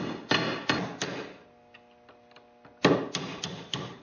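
Hammer tapping a roll pin punch to drive the roll pin out of a lawn tractor starter's shaft, with the starter clamped in a steel vise. There are sharp metallic taps about three a second, a pause of about a second and a half, then one harder tap and a run of lighter ones.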